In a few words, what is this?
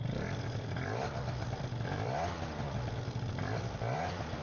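scooter engine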